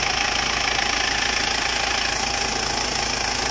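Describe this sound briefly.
Mitsubishi 4M40 2.8-litre four-cylinder turbo diesel idling steadily, with no change in speed.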